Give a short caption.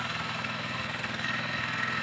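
Hand tractor's single-cylinder diesel engine running steadily, with a thin, steady high whine above the engine note.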